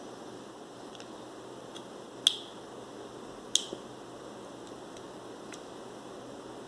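Film leader and take-up spool being handled: two sharp clicks about a second and a quarter apart, with a few fainter ticks, over a steady low hiss.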